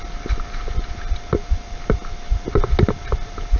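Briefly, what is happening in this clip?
Mountain bike descending a rough dirt and rock trail: a steady low rumble of tyres and frame vibration, broken by many irregular sharp clicks, knocks and rattles as the bike jolts over stones and roots, with a faint steady whine throughout.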